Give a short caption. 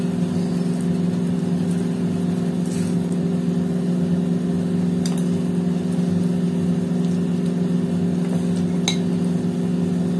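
A steady low electrical hum runs throughout. Over it come a few faint light clicks and taps.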